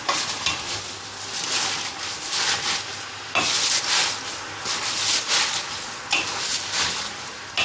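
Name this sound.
stirring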